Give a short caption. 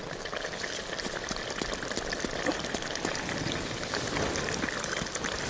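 Chicken karahi simmering in a metal pot over a wood fire: a steady hiss with small scattered pops.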